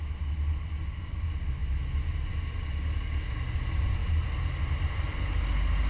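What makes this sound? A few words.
wind noise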